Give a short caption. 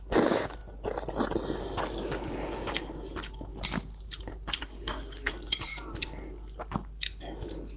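Close-miked eating of spicy fire-chicken noodles.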